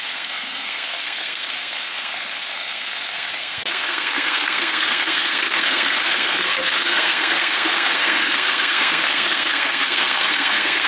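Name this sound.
mud, waterfall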